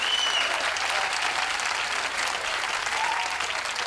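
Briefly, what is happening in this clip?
Audience clapping.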